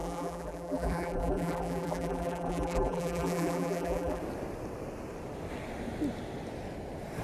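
Ocean surf breaking and washing up a sandy beach, with wind buffeting the microphone. The wash swells about a second in and again near the end.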